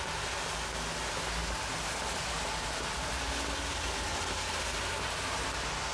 old blue plastick roof, Partizanska cesta, Maribor - rain
after heavy grey clouds were hanging above the city from morning onwards, evening brought rain